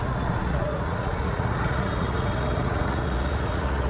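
KTM RC 390's single-cylinder engine running steadily at low speed in slow, crowded street traffic, heard from the rider's position with traffic noise around it.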